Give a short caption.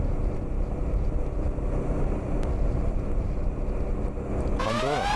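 Wind and engine noise on a camera riding a big scooter at speed.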